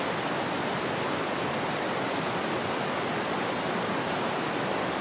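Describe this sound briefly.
River water rushing steadily.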